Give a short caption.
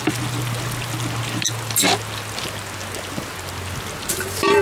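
A few sharp knocks and clinks.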